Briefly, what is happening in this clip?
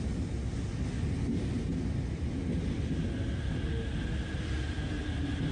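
Tōyō Rapid Railway 2000 series electric commuter train at the platform, a steady low rumble.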